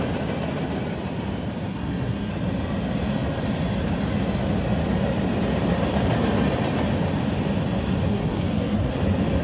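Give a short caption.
Loaded cement covered hopper cars rolling past on steel wheels, a steady continuous rumble and rattle of wheels on rail.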